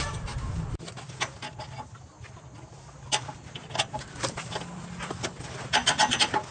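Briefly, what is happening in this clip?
Scattered sharp clicks and knocks from hand work with a caulking gun at the base of a wall.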